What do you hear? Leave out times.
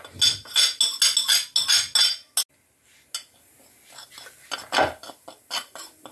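Metal spoon clinking and scraping against a ceramic plate as ground spices are tipped into a plastic food-chopper bowl.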